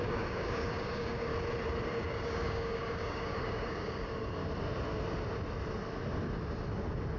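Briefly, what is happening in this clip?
Boeing 787-8 Dreamliner's jet engines at taxi power as the airliner rolls past.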